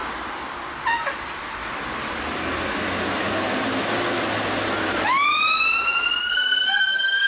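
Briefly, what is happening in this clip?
Fire engine sirens.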